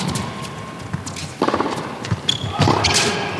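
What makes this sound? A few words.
tennis ball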